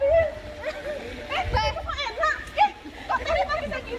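Several women's voices talking and calling out over one another, with water splashing in a swimming pool in the background.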